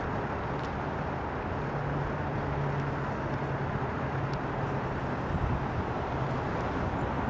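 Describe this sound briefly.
Wind noise on the microphone over steady road traffic, with a low engine hum underneath.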